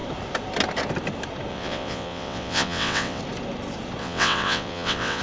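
Mercedes car moving off slowly, heard from inside the cabin as a steady hum, with several short clicks and rattles on top, the loudest about four seconds in.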